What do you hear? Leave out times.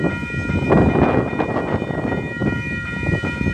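Level crossing warning bells ringing steadily while the red lights flash.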